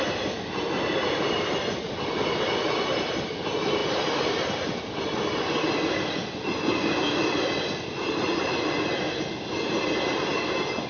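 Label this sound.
train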